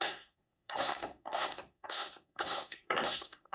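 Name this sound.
ratchet wrench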